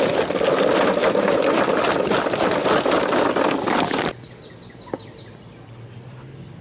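Charcoal briquettes poured from a bag into a metal grill: a dense, loud clatter of many small knocks that cuts off suddenly about four seconds in. After that, only faint sounds while lighter fluid is squirted onto the coals, with one sharp click about a second later.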